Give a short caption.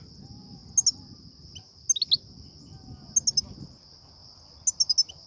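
European goldfinch twittering: repeated bursts of rapid buzzy trills and short high chirps, over a steady high-pitched hiss.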